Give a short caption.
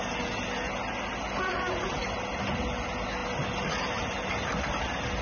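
Diesel truck engine running steadily to drive a truck-mounted knuckle-boom log loader.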